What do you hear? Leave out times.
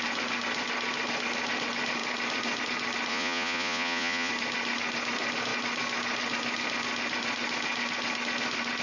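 Metal lathe running steadily, turning down a piece of rod held in an R8 collet. The motor and drive make a constant hum with a steady low tone.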